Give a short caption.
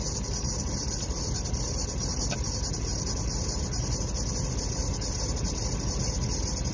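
Car engine idling with its serpentine drive belt giving a steady high-pitched squeak, which the owner traces to the spring-loaded belt tensioner.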